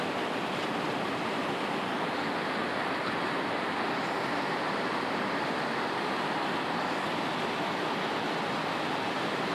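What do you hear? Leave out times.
Steady, loud rushing roar of a blast furnace tap hole blowing out hot metal and gas during casting.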